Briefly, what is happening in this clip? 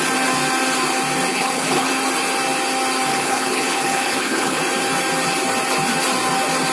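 Electric countertop blender running steadily at full speed, grinding papaya leaves and aloe vera.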